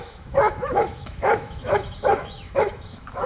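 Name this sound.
dog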